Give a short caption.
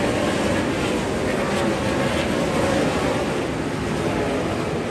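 A full field of 410 winged sprint cars racing on a half-mile dirt oval, their methanol-burning V8 engines blending into one continuous loud din. Engine notes rise and fall as the cars power down the straights and lift for the corners.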